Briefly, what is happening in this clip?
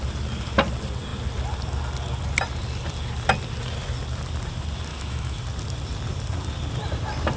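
Eating at a meal: a few sharp clicks of chopsticks against dishes over a steady low rumble.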